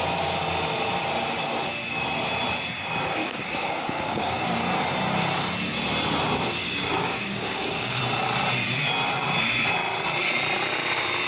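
Electric hand mixer running steadily with a high motor whine as it beats boiled potatoes for mashing, louder from about ten seconds in.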